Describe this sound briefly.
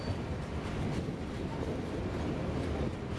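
Coal hopper wagons of a freight train rolling past: a steady rumble and clatter of steel wheels on the rails, with a few short, high-pitched wheel squeals.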